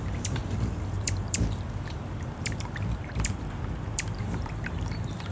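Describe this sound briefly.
Small electric-pump fountain bubbling up in a shallow planter-saucer birdbath, a steady trickle and gurgle of water, with scattered sharp drips and splashes as a hummingbird bathes in it.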